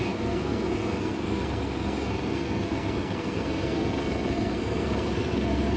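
A steady low mechanical hum and rumble that does not change, with faint steady tones above it.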